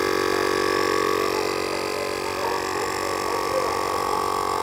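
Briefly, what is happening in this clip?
Husky portable tire inflator's compressor running steadily while pumping up a car tire, near 40 psi.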